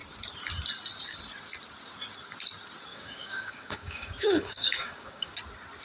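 A quiet pause filled with small clicks and handling noises as a printed paper calendar is moved about. There is a sharp click about four seconds in, and just after it a brief sound that falls in pitch.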